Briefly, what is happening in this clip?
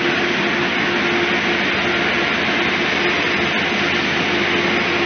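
Trenhotel sleeper train and its locomotive running during a slow shunting move into the station platform: a steady, unbroken hum with a constant mid-pitched tone.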